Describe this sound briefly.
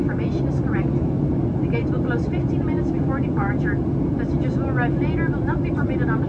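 Steady cabin noise of a Boeing 737-900 in cruise or descent, the drone of its CFM56-7B turbofans and the airflow heard from a window seat beside the engine, with a voice speaking over it.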